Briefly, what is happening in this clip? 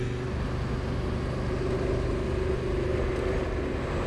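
Motorcycle engines running under way on the road, the engine note rising and falling with the throttle.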